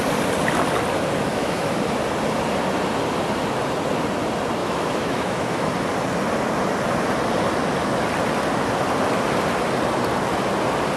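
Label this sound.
ocean waves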